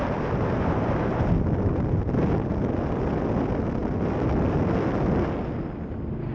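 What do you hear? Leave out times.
Loud steady roar of a navy assault craft underway: engine noise mixed with wind buffeting the microphone.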